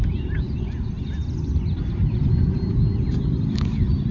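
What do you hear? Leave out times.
Canada geese with goslings: scattered short, high peeps throughout.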